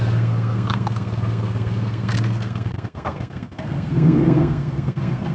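A steady low motor hum that steps up in pitch about three seconds in, under eating sounds: two short clicks of a fork, then swallowing as a drink is taken from a glass.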